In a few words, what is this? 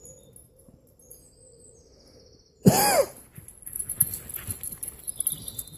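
call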